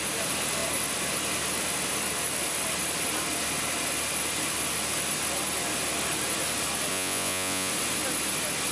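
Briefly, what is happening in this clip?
Loud, steady jet engine noise from aircraft on an airport ramp.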